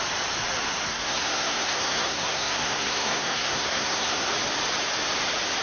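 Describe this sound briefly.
Waterfall pouring down a rock face into a pool.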